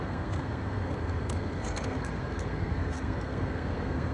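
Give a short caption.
A few small sharp plastic clicks and taps as a small clear plastic pencil-lead case is handled and opened, over a steady low hum.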